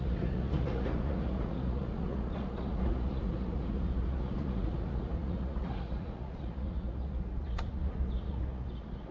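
Steady low rumble of riding a bicycle on city streets, with wind on the microphone and tyre noise, easing a little in the last few seconds. One sharp click comes about seven seconds in, and faint high chirps sound now and then.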